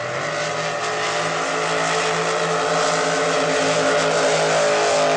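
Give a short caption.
Several supercharged displacement-class race boats running at full throttle.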